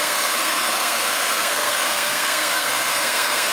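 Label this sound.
machinery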